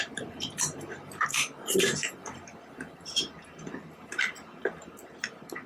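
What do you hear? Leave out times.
Close-up eating of jelly: a metal spoon scooping jelly in a plastic cup, with wet squelches and chewing sounds, an irregular string of short clicks.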